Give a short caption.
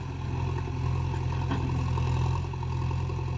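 JCB backhoe loader's diesel engine running steadily as its hydraulic arm digs and swings, with a few brief louder rushes of noise.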